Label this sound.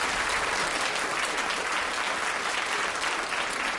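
applause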